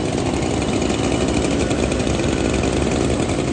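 A small engine running steadily at an even speed, loud throughout.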